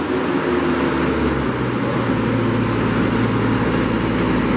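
The Kubota diesel engine of a Moffett M55.4 truck-mounted forklift runs steadily as the forklift drives across a concrete floor. The engine note changes about two seconds in.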